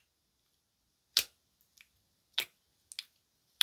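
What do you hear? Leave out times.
Fingers poking into thick aloe soothing gel in a plastic tub, each poke giving a sharp wet pop.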